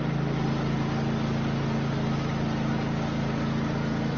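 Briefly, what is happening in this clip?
Mini rice milling machine running steadily while milling paddy, a continuous motor-driven hum.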